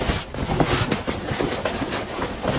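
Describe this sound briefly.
Heavy No. 11 cotton canvas being handled: rustling and brushing as the lining is shifted and smoothed over the bag body, in uneven strokes.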